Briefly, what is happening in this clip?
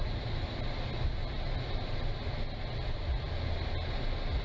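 Steady low rumble of a car driving slowly, heard from inside the cabin: engine and tyre noise, with a fainter hiss above.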